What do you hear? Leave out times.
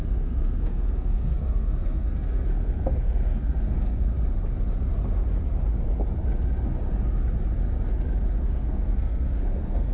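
Car engine running steadily with tyre rumble on a dirt road, heard from inside the cabin while driving slowly: a constant low rumble under a steady hum.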